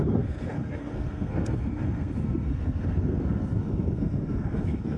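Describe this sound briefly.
Engines of sports cars lapping a race circuit, among them a Porsche 997 GT3's flat-six on an X-ost exhaust, heard from trackside.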